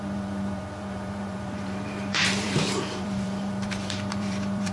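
A circuit board being handled over a cardboard box: one sharp click about two seconds in, then a few faint ticks near the end, over a steady low hum.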